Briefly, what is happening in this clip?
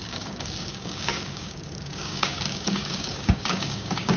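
The chain of a mountain bike's 27-speed Shimano drivetrain running over the cassette and chainrings as the cranks are turned by hand, with the rear freewheel ticking.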